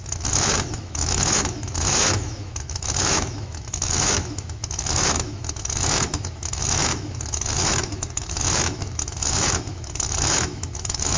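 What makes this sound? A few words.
truck engine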